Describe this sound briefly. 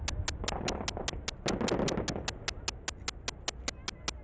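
Aerial fireworks.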